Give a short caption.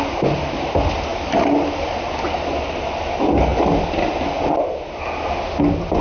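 Kayak paddle and hull knocking and scraping against the stone walls of a narrow tunnel as the kayak is pushed backwards by hand, with irregular knocks and scrapes.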